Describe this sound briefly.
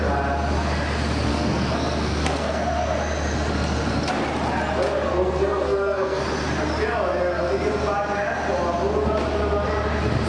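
Electric short course RC trucks racing on a dirt track, their motors whining up and down in pitch as they accelerate and brake. Indistinct voices talk over them, with a steady low hum underneath.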